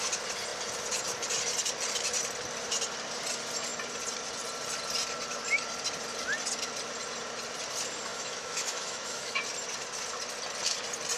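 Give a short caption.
Tractor engine running steadily under load while pulling a seven-body mounted moldboard plow through the soil, with a steady drone and a constant crackle of small clicks and rattles.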